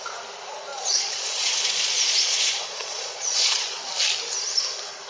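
Outdoor nature sounds: a steady, high insect drone with short bird chirps about once a second. Two brief scratchy noises stand out about three and a half and four seconds in.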